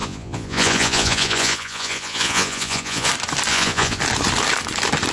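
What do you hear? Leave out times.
Bubble-wrap and cardboard packaging crinkling and rustling as a battery pack is unwrapped by hand, with some tearing sounds.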